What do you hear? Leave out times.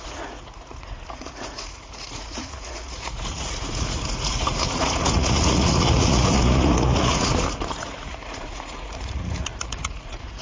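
Mountain bike riding over a dirt and leaf-litter trail: tyres crunching and the bike rattling and clicking over bumps.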